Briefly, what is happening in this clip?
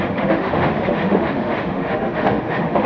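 Narrow-gauge steam train running past, its wheels clicking over the rail joints in a dense, steady clatter with a hiss of steam.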